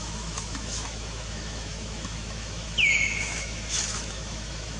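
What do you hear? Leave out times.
A bird call.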